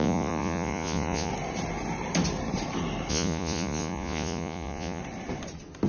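Butane torch on a gas canister burning with a steady rushing flame noise that fades about five and a half seconds in. Several sharp clicks and knocks are mixed in, from the PVC conduit being handled against the steel rebar.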